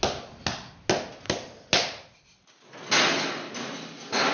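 Hand tool knocking on the sculpture: about six sharp hammer blows roughly half a second apart, each with a short ring. After a brief pause comes a longer scraping noise.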